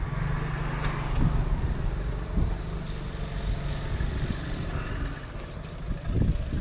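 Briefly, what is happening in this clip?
2018 Yamaha FJR 1300's inline-four engine running as the bike rides along, mixed with wind rushing over the microphone.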